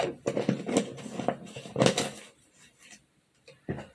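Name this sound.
hands rubbing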